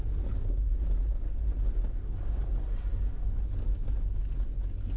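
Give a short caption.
Wind buffeting the microphone of a hood-mounted camera on a moving 4x4. It makes a loud, steady low rumble over the noise of the vehicle driving on a gravel road.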